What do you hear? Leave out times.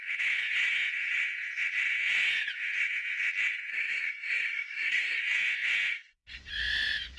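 Beaver hissing.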